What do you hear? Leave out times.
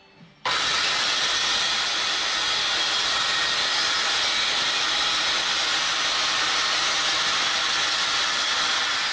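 Bosch handheld circular saw running and cutting through a wooden sheet.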